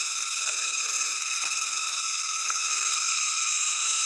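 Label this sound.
insects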